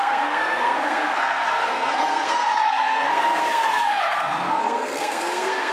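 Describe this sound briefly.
A car doing donuts.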